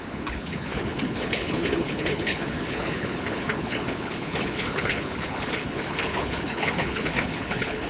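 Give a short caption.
Heavy hail and rain pelting parked cars and pavement: a loud steady roar of precipitation, full of dense sharp clicks of hailstones striking.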